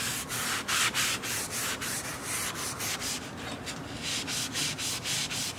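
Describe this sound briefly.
Scotch-Brite scouring pad scrubbing a cookstove's metal cooktop in quick back-and-forth strokes, a rhythmic rasping, stripping off the factory oil film.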